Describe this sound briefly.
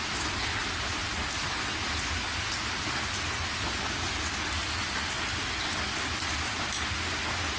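Steady rain falling, a dense even patter with occasional sharper individual drops, over a constant low rumble.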